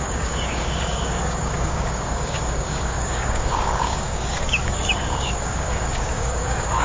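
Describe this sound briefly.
Birds calling from a mixed flock of wading birds and ducks: scattered short, high calls and brief whistled notes.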